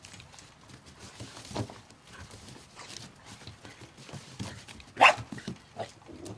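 Small dogs playing on a snowy wooden deck: scattered paw steps and scuffling, with one short bark about five seconds in.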